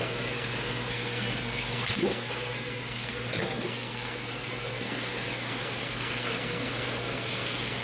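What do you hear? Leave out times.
Steady rush of running water with a low, even hum, as from an indoor pond's pump and water circulation.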